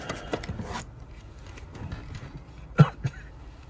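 A man sniffing hard through one nostril to snort a line of cocaine, the long sniff ending about a second in. About three seconds in he coughs sharply, with a smaller cough just after.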